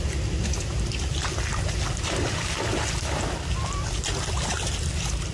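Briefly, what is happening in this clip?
Muddy floodwater flowing and sloshing, with scattered small splashes as a monkey wades and swims through it.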